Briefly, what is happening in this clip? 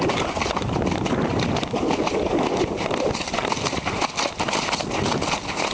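Coloured cob cantering over grass, its hoofbeats coming fast and continuous under the rider.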